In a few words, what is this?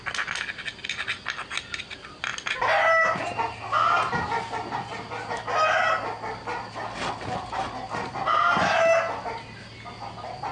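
chicken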